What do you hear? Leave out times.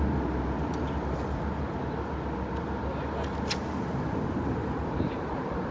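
Steady low outdoor rumble with a few faint ticks.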